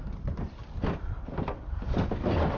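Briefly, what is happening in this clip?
Plastic wheelie bins being wheeled over a paved path and set down.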